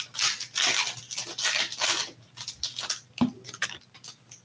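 Foil hockey card pack wrapper being torn open and crinkled by hand: a run of crackling tears for about two seconds, then a few light clicks and rustles as the cards are handled.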